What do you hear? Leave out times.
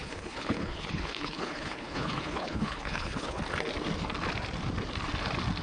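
Wind noise on the microphone over a mountain bike riding fast down a rough dirt and gravel trail: tyres crunching on the surface and the bike rattling over bumps, with many small clicks throughout.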